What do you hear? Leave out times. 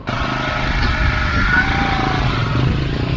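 Honda TL50 Bials' small single-cylinder four-stroke engine revving as the bike rides up and passes close by.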